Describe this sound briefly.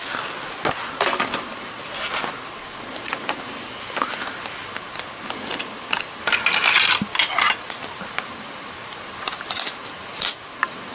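A paper sticker sheet crinkling and rustling in the hands as a sticker is peeled from its backing, with scattered sharp clicks.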